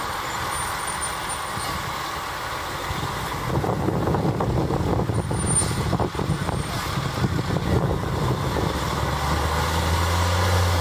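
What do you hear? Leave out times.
A fire department water tanker truck's engine pulls away and drives closer, growing louder as it nears.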